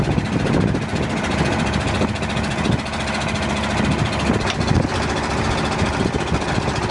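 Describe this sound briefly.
A fishing boat's engine running steadily, heard close by under wind and sea noise, with a few knocks over it.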